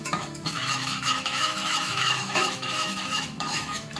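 A spoon stirring and scraping around a stainless steel saucepan, in repeated strokes. The sugar in the pan is melting without any water added, the start of a dry caramel.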